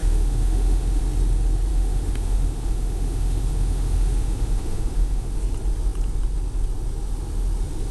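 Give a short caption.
A vehicle driving along an unpaved road, heard from inside the cabin: a steady low rumble of engine and tyres.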